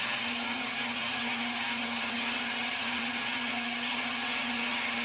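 Lionel 182 magnetic crane's electric motor and gearing running to lower the lift magnet on its cable: a steady mechanical hum with an even whir.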